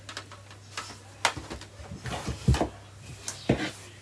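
A few sharp clicks and knocks of small objects being handled, the loudest a little under three seconds in and another near the end.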